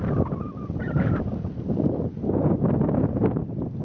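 Loud, rushing outdoor noise that swells and falls: wind buffeting the phone's microphone, mixed with road traffic.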